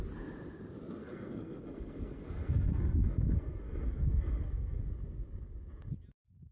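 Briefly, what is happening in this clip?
Wind buffeting the microphone.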